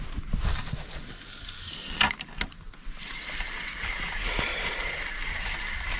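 Spinning reel on a fishing rod: two sharp clicks a little over two seconds in, then the handle cranked to retrieve the cast lure, a steady even whir from about three seconds on.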